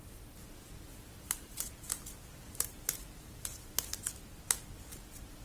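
Soft, scattered clicks and taps from a paintbrush dabbing paint onto a leaf laid on paper, about a dozen of them, starting nearly one and a half seconds in and stopping about a second before the end.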